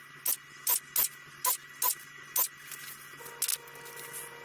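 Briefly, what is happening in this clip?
Runs of sharp metallic clicks, sped up, from clecos and cleco pliers being worked on an aluminium RV-10 rudder skeleton.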